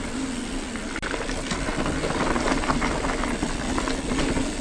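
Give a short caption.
Ibis Ripley mountain bike rolling along a dirt singletrack: a steady rolling noise from tyres and drivetrain, with scattered clatters and knocks as the bike goes over bumps.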